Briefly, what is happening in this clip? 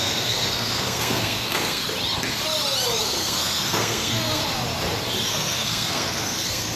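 Several electric RC stadium trucks racing: their motors whine, rising and falling in pitch again and again as they speed up and slow through the corners, over a steady hall noise.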